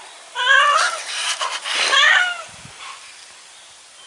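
A domestic cat meowing twice, the first call just under half a second in and the second about one and a half seconds in, falling in pitch at its end.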